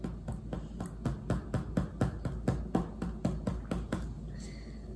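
Silicone spatula tapping in quick succession against the rim of a plastic food container, about five taps a second, knocking ice cream off into it; the tapping stops about four seconds in.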